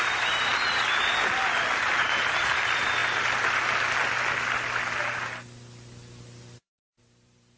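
Theatre audience applauding and cheering, with a few high whistles, until the applause is cut off about five and a half seconds in. Only a low steady hum from the old recording is left after that, with a short dead gap near the end.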